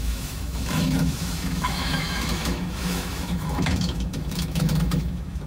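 Clear braided hose being handled and worked onto a pump's hose fitting: rustling and scraping, with a sharp knock a little under four seconds in, over a steady low hum.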